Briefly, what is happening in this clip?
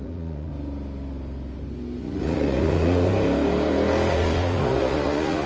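Ducati Monster 1200S's 1198 cc Testastretta L-twin on a roller dyno, breathing through an SC Project de-cat and silencer.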